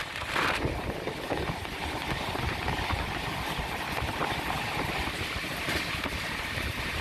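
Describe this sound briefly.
Mumbai suburban local train running at speed, heard from on board: a steady rumble of wheels on the rails with a rushing noise.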